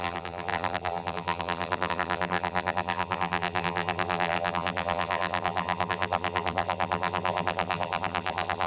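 A two-wheel power tiller's single-cylinder diesel engine running with a steady, rapid chugging beat, growing louder in the second half as the machine comes closer.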